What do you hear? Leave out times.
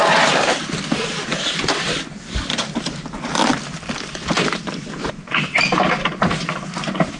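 Camping gear being handled during camp setup.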